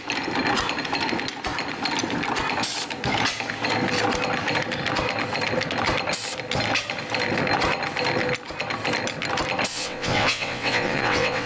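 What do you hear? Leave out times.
5 HP Springfield hit-and-miss gas engine running: a steady clatter of valve gear, sideshafts and igniter.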